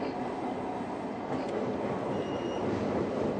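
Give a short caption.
Running noise heard inside an old-type SuHaFu 42 passenger coach drawn by an electric locomotive.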